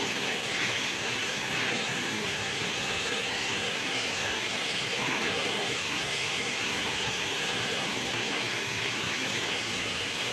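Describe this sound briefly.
Sawmill saw and machinery running while merbau timber is cut and fed along a steel roller table: a steady loud mechanical noise with a constant hum.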